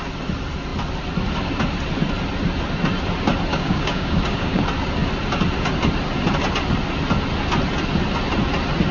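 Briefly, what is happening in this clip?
Floodwater rushing through a street in heavy rain: a steady, even wash of water noise with a scatter of small ticks.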